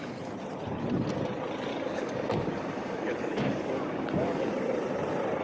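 City street and traffic noise with indistinct voices in the background, broken by a few sharp knocks; the two loudest come about two and three seconds in.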